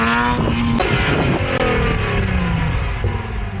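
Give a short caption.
Motor vehicles pulling away one after another: a sport bike's engine revs up and drops back with each gear change as it leaves. Other engines follow.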